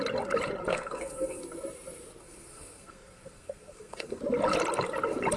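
Scuba regulator exhaust heard underwater: exhaled breath bubbles out in a loud gurgling burst that fades over about two and a half seconds. A quieter gap with a faint hiss follows while the diver breathes in, then bubbling starts again about four seconds in.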